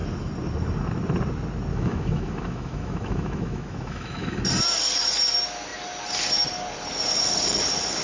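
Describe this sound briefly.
Road and engine rumble inside a BMW roadster driving over a cobbled street.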